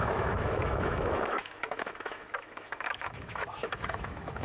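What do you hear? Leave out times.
Skateboard wheels rolling over paving slabs.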